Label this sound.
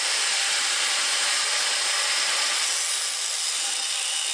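angle grinder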